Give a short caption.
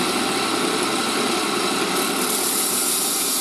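Belt grinder running, with a red micarta knife handle pressed against the abrasive belt and ground: a steady grinding hiss that changes abruptly several times.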